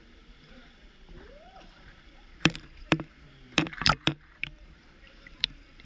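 Water splashing in short, sharp bursts over a steady wash, as of people swimming through a pool: a few splashes around the middle and another pair near the end.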